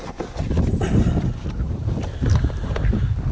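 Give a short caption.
Wind buffeting the microphone, with rustling and knocks from gear being handled in dry grass.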